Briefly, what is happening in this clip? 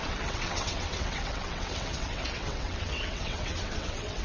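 Steady rain-like hiss of water falling and spattering, with a low rumble underneath.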